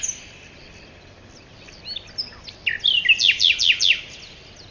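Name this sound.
bird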